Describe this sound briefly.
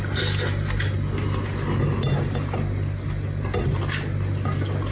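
A person eating with their hands from a plate: chewing, and scattered light clicks and clinks of fingers and food against the plate, over a steady low hum.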